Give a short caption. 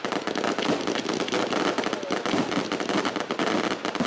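Fireworks finale.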